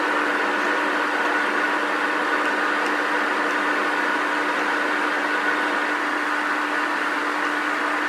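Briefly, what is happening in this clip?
Electric trim router running steadily at full speed, trimming overhanging veneer flush with a cabinet's edge.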